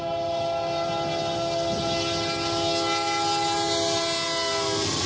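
Union Pacific diesel locomotive's air horn sounding one long, steady, multi-note blast for a grade crossing. The horn cuts off about five seconds in, and the noise of the locomotive passing close by takes over: engine and wheels on the rails.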